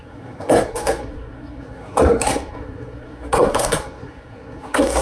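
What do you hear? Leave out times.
Chef's knife chopping little carrots on a wooden cutting board.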